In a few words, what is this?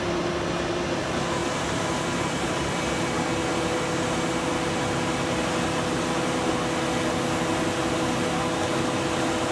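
crane engine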